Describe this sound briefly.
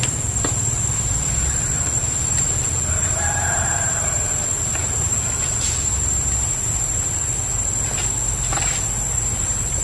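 Forest ambience: a steady high-pitched insect whine over a low rumble.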